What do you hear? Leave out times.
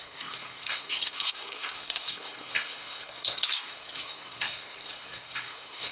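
Folded paper of a multi-unit origami model rustling and clicking in quick, irregular small ticks as fingers flex and turn it.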